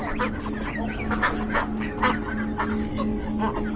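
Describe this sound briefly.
Farmyard poultry clucking and calling in many short, scattered calls.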